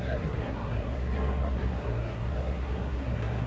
Midtown, New York, NY, USA - In front of the apple store
Saturday afternoon
sitting in front of the Apple store besides the fountain
tourists talking